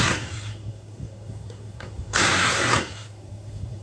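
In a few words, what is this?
power tool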